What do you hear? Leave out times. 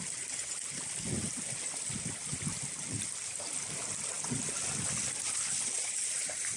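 Fast-flowing shallow river water rushing over pebbles, a steady hiss.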